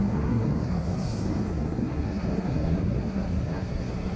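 Honda Supra GTR 150 motorcycle's single-cylinder engine running under heavy wind rush on the microphone as the bike slows down, easing off the throttle.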